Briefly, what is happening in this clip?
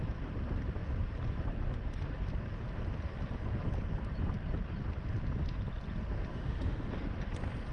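Wind rushing over the microphone of a camera on a moving bicycle, with the tyres rolling over a crushed-stone trail: a steady low noise.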